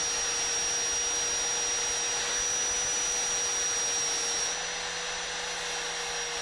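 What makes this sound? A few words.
angle grinder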